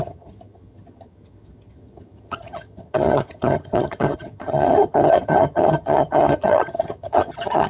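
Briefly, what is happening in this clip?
Hands rubbing and squeezing filled latex balloons.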